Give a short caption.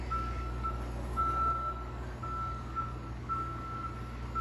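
Road traffic passing over a bridge deck.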